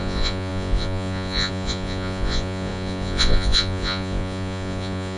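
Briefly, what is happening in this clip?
Cartridges being pushed one by one into the magazine of a Mosin Nagant M38 carbine: small metallic clicks and scrapes of 7.62x54R rounds going into the action.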